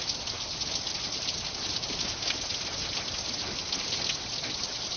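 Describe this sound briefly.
A faint, steady hiss with many small crackles scattered through it, heard throughout.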